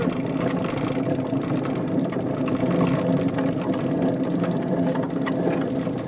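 Steady mechanical hum with faint light ticks inside a gondola cabin riding up the cable.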